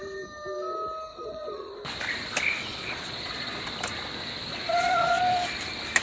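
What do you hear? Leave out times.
Birds singing and calling.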